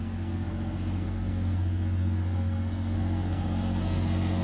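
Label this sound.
diesel train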